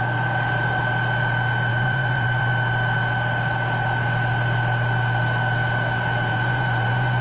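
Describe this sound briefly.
Tupolev Tu-134's Soloviev D-30 turbofan jet engines heard from inside the cabin.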